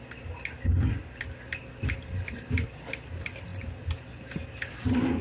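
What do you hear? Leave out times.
Orange tabby tom cat licking newborn kittens to stimulate them to toilet: a long run of faint, quick wet licking clicks, with a few dull thumps.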